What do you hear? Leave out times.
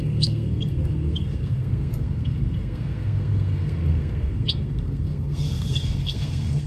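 Baby chicks peeping.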